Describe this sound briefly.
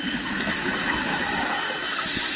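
Underwater ambience picked up by a submerged camera: a steady rush of water noise with a faint steady whine and a few sharp clicks.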